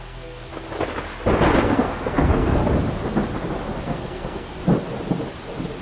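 Heavy rain pouring onto a corrugated sheet roof, with a clap of thunder breaking in suddenly about one and a half seconds in and rumbling away slowly over the next few seconds. A single sharp knock comes near the end.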